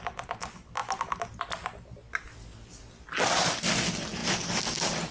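A quick run of small clicks and taps from a flip-cap bottle of makeup remover being handled over a cotton pad. About three seconds in, a dense, close rustle starts as a cotton pad is rubbed against the microphone.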